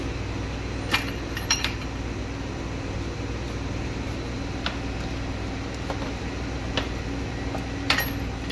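Scattered light metallic clinks and knocks from a welded steel Z-rack dancing-bed frame as it is lifted, carried and set down on a wooden pallet, over a steady low background hum.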